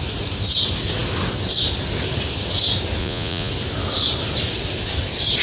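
A bird chirping faintly: short, high single notes repeated about once a second, with a faint click near the end.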